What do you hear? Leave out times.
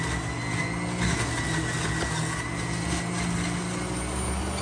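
Hamilton Beach centrifugal juicer running.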